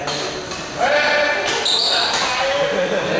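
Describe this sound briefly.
Badminton rackets striking a shuttlecock during a doubles rally.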